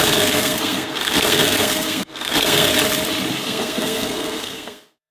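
Twin-shaft shredder running with a steady motor hum while its cutter discs tear through paper toy banknotes, in several loud crunching, ripping surges. The sound drops out for an instant a little past halfway and cuts off shortly before the end.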